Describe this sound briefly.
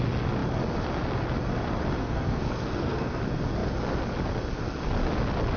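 Steady buzzing hum of a camera drone's propellers and motors, with wind rushing over the microphone.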